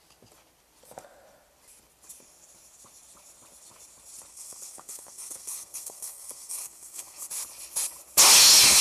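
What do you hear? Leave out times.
Air escaping from an inflatable tent's emergency deflation valve as it is opened, letting down the tent's air beams.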